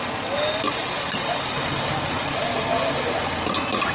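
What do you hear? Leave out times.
A metal spoon clinking sharply against a steel mixing bowl as chaat mix is scooped and spooned out.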